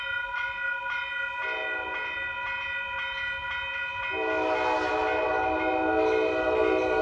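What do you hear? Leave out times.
Grade-crossing warning bell ringing steadily throughout, while the air horn of Amtrak heritage locomotive 406 sounds as the train approaches.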